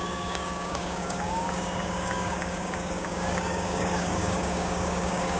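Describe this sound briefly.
Caterpillar excavator's diesel engine running with a steady hum while the boom lifts the bucket, with voices talking over it.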